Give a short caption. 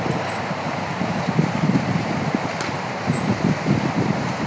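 Amusement-park swing ride in operation.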